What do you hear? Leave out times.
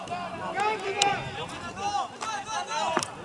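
Football players shouting and calling to each other across an outdoor pitch: overlapping, unclear yells.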